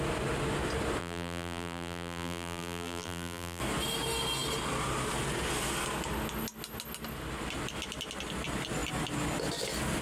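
Steady engine-like background hum with mechanical noise. In the second half come a series of sharp metal clicks and clinks, typical of steel impact-wrench parts being handled and fitted on a workbench.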